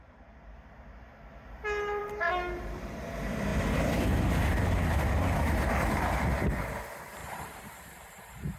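A train sounds a short two-tone horn about two seconds in, a higher note then a lower one. It then passes at speed: a loud rumble that swells to a peak and fades away.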